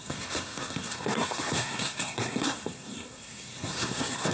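Shoes and a cardboard shoebox being handled by hand: irregular knocks and taps of the shoes against the box, with rustling, the loudest knock about one and a half seconds in.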